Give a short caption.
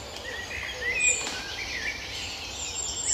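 Several songbirds singing at once, a dense run of overlapping high chirps and trills, with a few lower repeated calls mixed in. A steady low rumble lies underneath.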